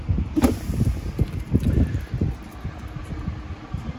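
Wind buffeting the handheld microphone as a low, uneven rumble, with a single knock about half a second in.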